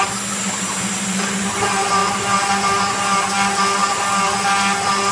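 Homemade CNC router running, its spindle giving a steady whine while the bit mills a part out of a board.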